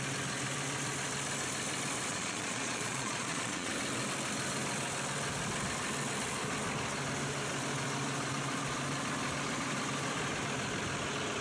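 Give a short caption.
2015 John Deere 6155R's turbocharged diesel engine idling steadily.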